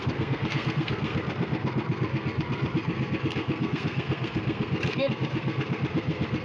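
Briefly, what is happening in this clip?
Outrigger boat's engine running steadily with a fast, even putter.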